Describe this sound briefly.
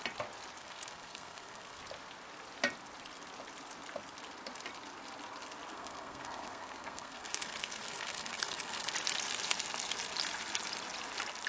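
Battered cod fillets deep-frying in a pan of hot oil: a steady sizzle with dense crackling and small pops.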